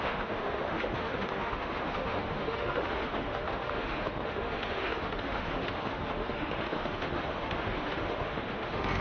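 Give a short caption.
Shallow creek water running and rippling over a sandy, gravelly bed as a steady rush.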